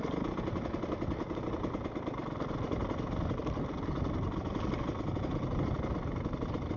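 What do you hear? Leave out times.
GasGas enduro dirt bike's engine running as it is ridden over rough trail, its pitch rising and falling a few times with the throttle. Wind and trail noise rush steadily on the camera microphone.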